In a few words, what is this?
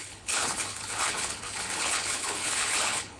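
salt grinder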